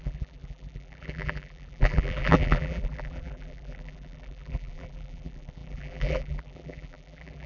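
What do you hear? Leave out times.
Wind rumbling on the microphone at the water's edge, with irregular splashing and rustling as a landing net holding a trout is handled and dipped in the water.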